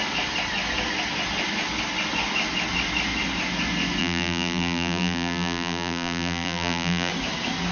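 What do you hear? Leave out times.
A small motor or household machine running steadily, a low hum with hiss.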